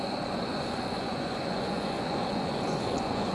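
Steady roar of distant engine noise, growing slightly louder, with a faint high steady tone running under it.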